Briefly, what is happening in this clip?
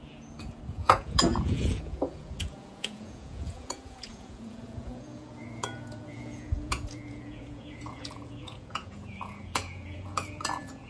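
Metal utensils clinking and scraping against pots and dishes in irregular sharp clinks and knocks.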